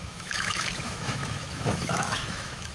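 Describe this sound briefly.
Water trickling and splashing lightly at the side of a boat as a hooked pike is brought in.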